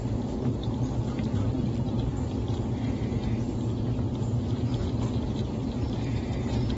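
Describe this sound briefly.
Steady low hum of a honeybee colony crowding the frame tops of an opened honey super.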